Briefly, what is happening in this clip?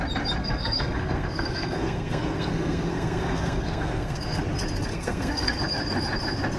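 New Holland Kobelco E385C hydraulic excavator's diesel engine running steadily at idle.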